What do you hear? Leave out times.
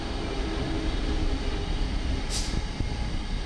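InterCity 125 (HST) Mark 3 coaches rolling slowly past along the platform, a steady rumble of the train moving.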